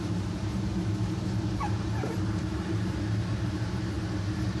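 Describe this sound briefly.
Two-week-old boxer puppies whimpering and squeaking.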